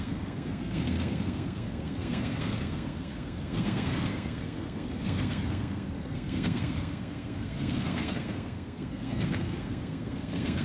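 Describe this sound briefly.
Double-stack container well cars of a freight train rolling past.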